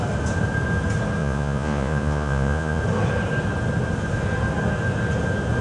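Machinery running: a steady high whine over a low rumble, with a few faint clicks about half a second in.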